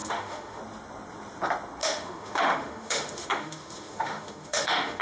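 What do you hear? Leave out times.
Chess pieces set down on a wooden board and chess-clock buttons struck in fast blitz play: a few sharp knocks.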